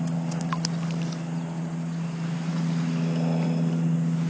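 Electric trolling motor on a fishing kayak humming steadily, with a few light clicks about a second in.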